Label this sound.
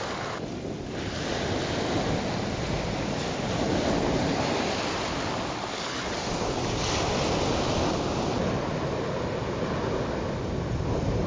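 ocean waves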